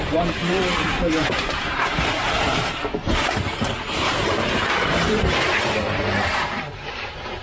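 Scraping, rustling and knocks of cavers' oversuits, boots and hands against rock while climbing down a narrow rift, with a few indistinct voices.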